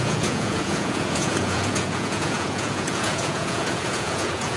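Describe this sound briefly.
Thick coconut and sugar kalamay mixture boiling and bubbling in a wide wok, with a metal ladle stirring and scraping through it to keep it from burning. The sound is steady throughout.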